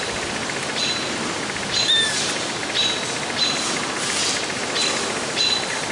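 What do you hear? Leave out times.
A bird calling.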